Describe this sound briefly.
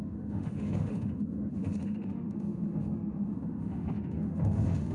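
Bogdan T701.10 trolleybus running, heard from inside the cabin: a steady low hum and road rumble, with scattered clicks and rattles.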